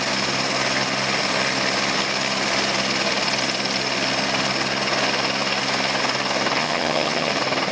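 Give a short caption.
Eurocopter Écureuil light helicopter turning its rotor on the ground.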